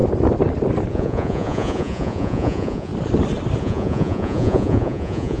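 Wind buffeting the microphone over the rush of water along the hull of a sailboat under way in open sea, the noise rising and falling in gusts.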